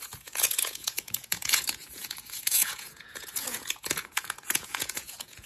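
Foil wrapper of an Upper Deck Trilogy hockey card pack crinkling and tearing as it is ripped open by hand, a dense run of sharp crackles, loudest in the first half.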